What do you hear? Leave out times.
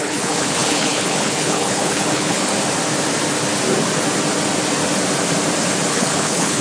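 Bottero Bimatech Core CNC glass-working machine running inside its enclosure while it works a glass piece: a steady hiss of coolant water spraying, with a steady hum under it.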